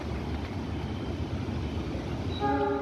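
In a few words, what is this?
train horn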